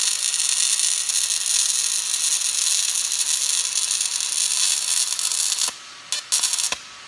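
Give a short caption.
Electric arc welding on steel.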